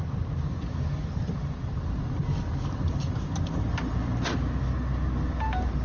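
Inside a car driving slowly through a turn: a steady low engine and road rumble, with light metallic jingling and a few sharp clicks in the middle, about three and four seconds in.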